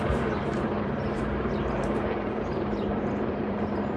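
Police helicopter overhead, its rotor and engine making a steady drone.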